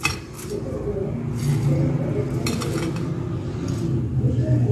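A few light clinks and taps as fried bread rolls are set down in an oval glass baking dish, over a low steady hum that grows louder about one and a half seconds in.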